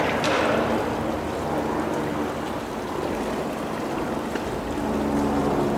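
Steady outdoor town ambience heard while walking: a wash of noise under a low steady hum, with a couple of sharp clicks about half a second in.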